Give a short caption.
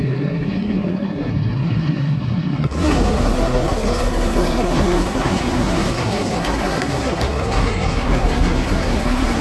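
Motor scooters and cars of a convoy passing close by, their engines running.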